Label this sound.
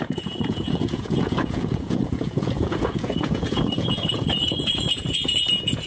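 goat hooves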